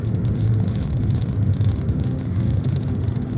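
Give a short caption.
Road noise inside a moving car's cabin.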